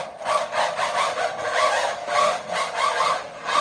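Small brushless RC drift car sliding on carpet under bursts of throttle: surges of motor whine and tyre scrub, about two or three a second.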